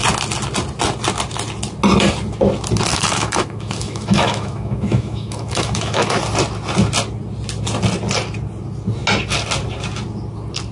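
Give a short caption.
Hollow plastic capsule balls for a toy claw machine being handled: irregular clicks and light rattles of the plastic halves being opened, closed and set down, with some crinkling of plastic packaging.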